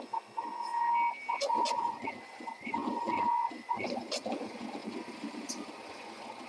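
RepRap 3D printer running a print, its stepper motors singing in short, stop-start tones near 1 kHz that shift in pitch as the head moves, with a few sharp ticks. After about four seconds the tones give way to a rougher whir.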